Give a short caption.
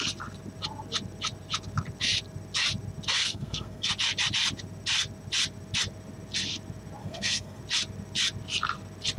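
Stiff paintbrush stroking Mod Podge around the edges of a small wooden box.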